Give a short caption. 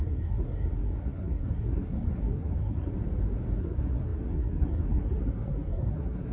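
Car driving at road speed: a steady low rumble of tyres and engine that does not change.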